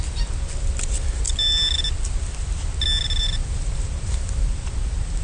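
Handheld metal-detecting pinpointer beeping as it is probed through loose soil, picking up a buried metal target: a half-second beep about one and a half seconds in, another about a second later, and a short blip near the end.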